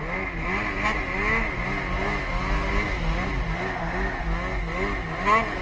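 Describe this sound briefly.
Snowmobile engine running under load, heard from on board.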